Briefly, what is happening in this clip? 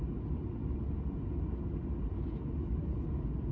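Cabin noise of a Boeing 737-900ER taxiing, its CFM56-7B engines at idle thrust under a steady rumble of airframe and wheels.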